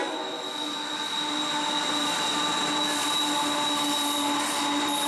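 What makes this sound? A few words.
freight train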